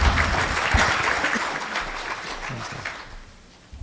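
Conference audience laughing with some clapping, which dies away about three seconds in.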